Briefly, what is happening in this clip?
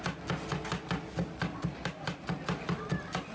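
Two steel spatulas chopping Oreo cookies into cream on the frozen steel pan of a rolled-ice-cream plate: sharp clacks of steel blade on steel pan.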